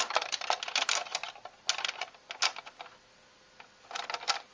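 Plastic-bodied O gauge toy box car with metal sprung trucks being handled and moved on metal model railroad track: a quick run of light clicks and rattles, then a short cluster of clicks just after four seconds in.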